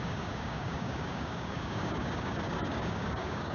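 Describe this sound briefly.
A creek swollen by a minor flood rushing through its channel.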